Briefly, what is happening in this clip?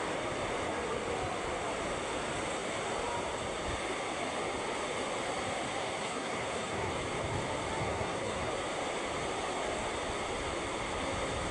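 Torrential rain falling in a steady hiss.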